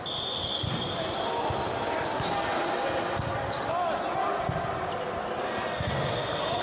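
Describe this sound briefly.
Indoor volleyball being played: sharp slaps of hands hitting the ball and the ball bouncing on the court, sneakers squeaking on the sports floor again and again, and players' voices calling out over a constant babble.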